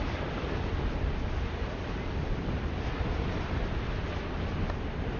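Small waves breaking and washing up on a sandy shore: a steady rush of surf.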